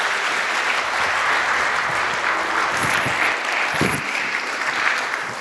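Audience applauding steadily, dying away near the end. There is a brief low thump about four seconds in.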